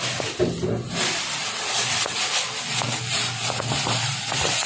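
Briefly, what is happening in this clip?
Plastic bag rustling and crinkling as packets are handled and unpacked.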